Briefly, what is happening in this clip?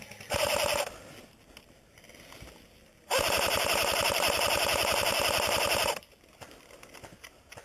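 Cyma AK74M electric airsoft rifle firing on full auto.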